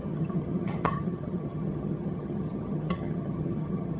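A spoon spreading thick white sauce over the food in a baking dish: soft squishing, with two light clicks of the utensil against the dish, over a steady low electrical hum.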